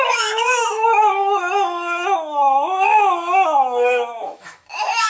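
Husky howling in one long, wavering call that rises and falls in pitch. The call breaks off about four and a half seconds in, and a second howl starts just after.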